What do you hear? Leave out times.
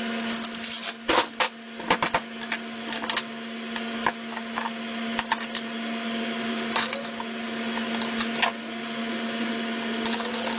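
Metal parts of a small hydrostatic motor clicking, knocking and scraping as they are handled and fitted together by hand, over a steady background hum.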